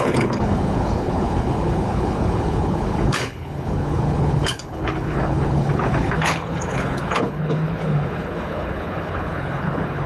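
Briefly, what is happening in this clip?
Small steel leghold trap, a mink or muskrat trap, sprung on a wooden stick: several sharp metal clicks and clanks from the jaws and chain, over a steady background noise.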